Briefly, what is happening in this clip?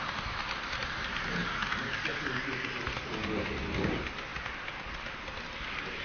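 HO-scale model trains running past close by on Kato Unitrack: a steady rushing rumble of small metal wheels on the rails, with a few louder knocks.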